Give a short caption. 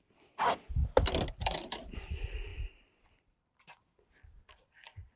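Handling noise from a fishing rod and baitcasting reel held close to the microphone.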